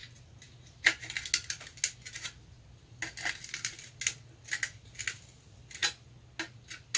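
Light, irregular clicks and taps of a screwdriver prying at an Altoids tin's thin tinplate lid and hinge to work the lid off.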